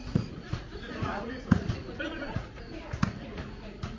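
A volleyball thumping several times at uneven intervals, the loudest thump a little under two seconds in, with voices talking in the background.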